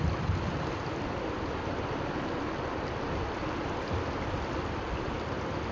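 Steady rushing outdoor noise with an uneven low rumble, typical of wind on the microphone.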